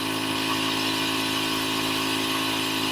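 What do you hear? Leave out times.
Pressure washer running steadily, its high-pressure water jet hissing on concrete pavers.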